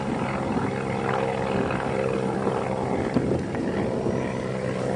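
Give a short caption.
Propeller plane with a 230-horsepower engine flying overhead: a steady engine-and-propeller drone, its pitch rising and falling slightly.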